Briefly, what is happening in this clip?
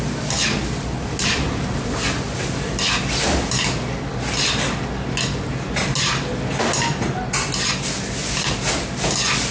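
Metal chopsticks clinking and scraping against a ceramic bowl as jajangmyeon noodles are stirred and mixed into their black bean sauce, with irregular clicks throughout.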